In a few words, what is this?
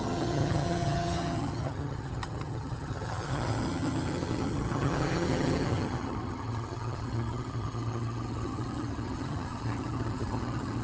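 SUV engine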